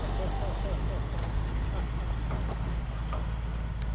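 Semi truck's diesel engine running with a steady low drone as it pulls a long hopper trailer away over dirt.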